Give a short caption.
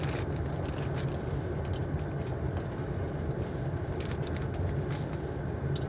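Scattered light clicks and plastic crinkling as metal tongs lift honey hotteok out of a plastic bag and set them on a griddle pan, over a steady low rush.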